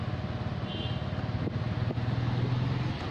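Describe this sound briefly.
A motor vehicle's engine runs steadily on the move, with road noise, through city traffic. Short vehicle horn toots sound several times.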